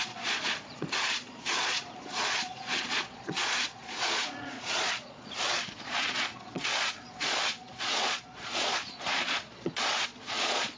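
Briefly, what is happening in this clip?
Water splashing and dishes clinking as they are washed in a water-filled plastic basin.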